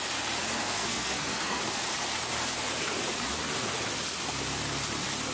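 Jeep Wrangler driving through shallow floodwater on a dirt trail: a steady rush of water splashing around the tyres over the low running of the engine, whose note dips and rises about halfway through.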